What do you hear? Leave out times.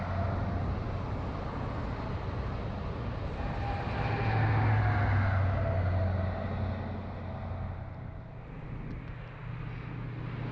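High Speed Train passing at speed: the class 43 diesel power car's engine gives a deep drone with a whining tone that sags slightly in pitch as it goes by, over the rush of the coaches on the rails.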